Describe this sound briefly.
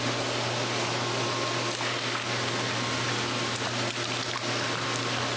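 Toddler splashing, his hands slapping the pool water.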